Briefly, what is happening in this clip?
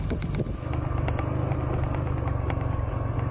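Motorcycle engine running steadily while riding, with many small rattles and knocks over it.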